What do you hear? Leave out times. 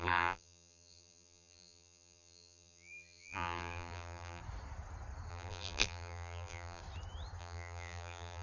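Pressure flaking flint with a caribou-antler-tipped flaker.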